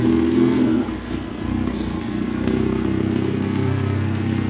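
Car engine running steadily, presumably the Alfa Romeo Giulia Q4 on its new coilovers.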